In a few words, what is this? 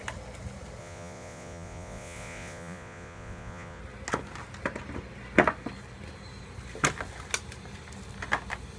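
water pouring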